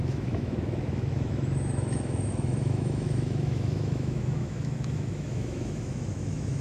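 Steady low engine hum, with a thin high whine for a second or two starting about a second in.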